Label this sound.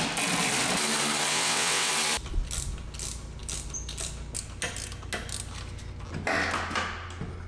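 impact wrench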